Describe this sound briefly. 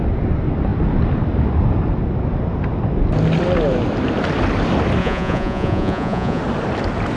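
Sea waves breaking and washing against rocks close by, with wind rumbling on the microphone.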